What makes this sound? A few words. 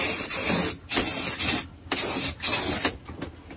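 spray can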